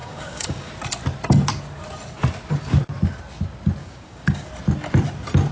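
Rusty steel band saw blade and metal parts of a dismantled Hitachi portable band saw being handled: scattered metallic clicks, scrapes and light clanks. The loudest knocks come about one and a half seconds in and several more near the end.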